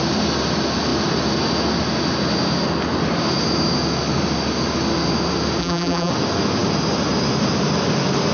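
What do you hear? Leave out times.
Aluminum seine skiff's engine running steadily under heavy load against a tow line, its propulsion churning the water, with a constant high whine over the engine and water noise.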